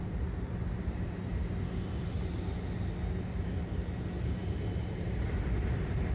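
Airbus A320neo jet engines (Pratt & Whitney geared turbofans) at takeoff thrust, a steady distant rushing noise as the airliner lifts off and climbs. The deep rumble swells near the end.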